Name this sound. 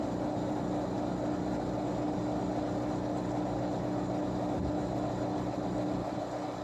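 washing machine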